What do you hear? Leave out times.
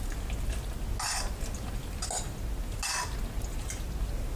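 A spoon stirring in a cooking pot: a handful of short scrapes and clinks of the spoon against the pot.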